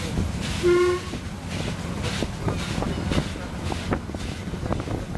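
Steam locomotive running at speed, heard from its tender: a steady rush of running noise and wind with a regular pulsing beat and sharp clicks of wheels over rail joints. A short pitched toot about a second in is the loudest moment.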